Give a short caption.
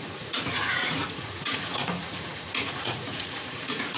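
Sliced onions sizzling in hot oil in a steel kadhai, with a spatula scraping and knocking against the pan in irregular strokes as they are stirred.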